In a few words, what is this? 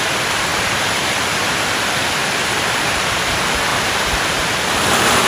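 creek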